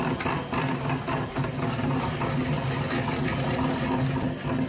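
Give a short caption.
Motor-driven metal meat grinder running steadily: a continuous machine hum with many irregular clicks and cracks as hard candy is crushed through it.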